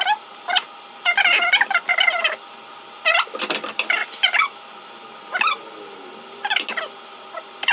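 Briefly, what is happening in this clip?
A wooden spoon scraping and knocking as fried topping is scooped out of a frying pan and spread over a pizza on a baking tray, with short squeaky pitched sounds among the scrapes.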